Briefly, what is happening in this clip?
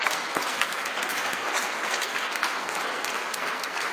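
Audience applauding.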